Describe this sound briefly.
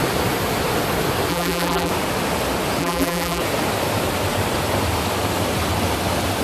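Mountain stream rushing and splashing over boulders.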